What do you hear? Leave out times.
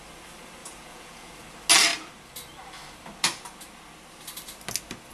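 Small clicks and taps of hands and a tool working on a smartphone's battery and display connectors.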